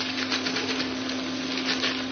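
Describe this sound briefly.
Ladle stirring and scraping inside a pressure cooker as onion-tomato masala fries. The scrapes come irregularly over a steady low hum.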